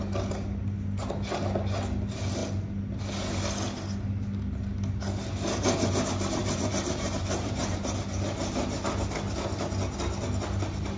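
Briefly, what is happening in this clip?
Fingernails scratching a corrugated cardboard cat scratching board.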